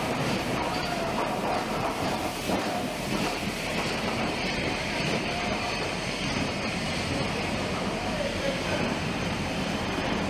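LMS Coronation-class Pacific steam locomotive 6233 Duchess of Sutherland running past along a station platform with its train, steam hissing from around its cylinders and wheels clacking over the rail joints.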